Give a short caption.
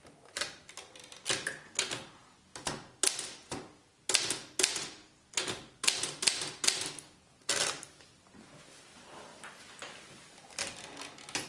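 Olivetti Studio 44 manual typewriter being typed on: type bars clacking against the platen in runs of keystrokes.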